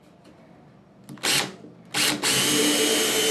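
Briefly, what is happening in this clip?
Makita 18V cordless drill boring pilot holes into a pine board, with a steady motor whine.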